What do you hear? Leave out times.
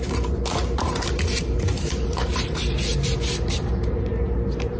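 Foam paintbrush dabbing in a pot of paint and scraping across cardboard in quick, repeated strokes, with a couple of sharper taps. A steady low hum underneath.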